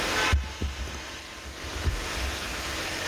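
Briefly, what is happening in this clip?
Steady outdoor background noise with a low rumble of road traffic, broken by a few sharp knocks.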